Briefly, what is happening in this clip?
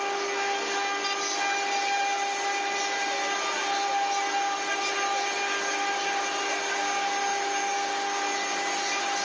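A multi-spindle 4-axis CNC wood-carving machine runs with its router spindles cutting into wooden blanks. It gives a steady whine of several high tones over a loud rasp of cutting.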